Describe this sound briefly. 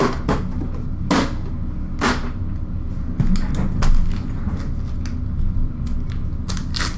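Foil trading-card packs being torn open and their wrappers crinkled by hand, in irregular clusters of sharp rips and rustles, with quieter handling of cards between.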